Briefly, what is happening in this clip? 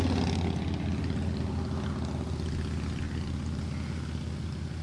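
Engine drone of a passing motor vehicle.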